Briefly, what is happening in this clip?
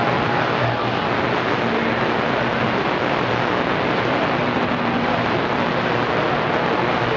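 CB radio receiver hissing with steady band static on channel 6 (27.025 MHz), squelch open between transmissions, with faint steady whistling tones coming and going under the hiss.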